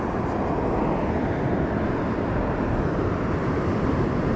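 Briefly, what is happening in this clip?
Steady roar of ocean surf breaking on the beach.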